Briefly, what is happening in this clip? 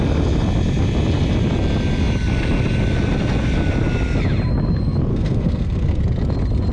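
Daiwa Tanacom electric fishing reel's motor whining steadily as it winds up a hooked fish.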